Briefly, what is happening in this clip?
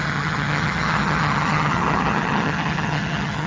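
A pickup truck drives past close by.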